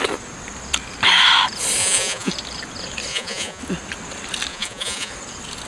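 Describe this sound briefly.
A person eating duck eggs: several short bursts of biting and mouth noises.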